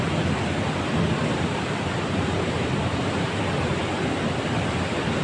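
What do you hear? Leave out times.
Steady rush of a mountain stream's flowing water.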